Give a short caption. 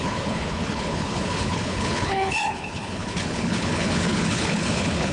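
A ČSD T478.1 'Bardotka' diesel locomotive, with a six-cylinder ČKD engine, passes close by with its engine running under load. Its wheels clatter over the rail joints as the double-deck coaches roll by behind it.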